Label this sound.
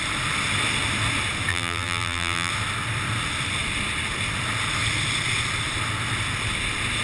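skis on snow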